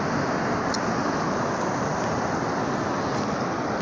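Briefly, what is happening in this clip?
Steady rushing of sea surf and wind along a rocky shore.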